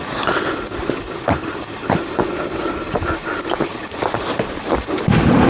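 Footsteps on stone steps: irregular sharp taps and scuffs of shoes on stone while climbing a stone stairway. A louder rush of noise comes in about five seconds in.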